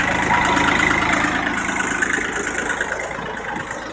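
Ford 1710 tractor's diesel engine idling steadily, a little fainter near the end.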